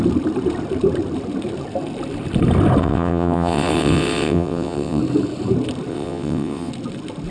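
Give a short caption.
Underwater sound on a scuba dive.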